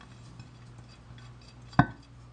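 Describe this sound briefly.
Several sharp clinks and knocks of a glass jar and small ceramic bowls being handled on a countertop.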